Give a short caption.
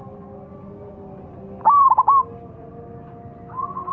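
Zebra dove (perkutut) cooing.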